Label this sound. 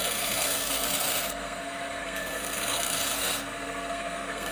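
wood lathe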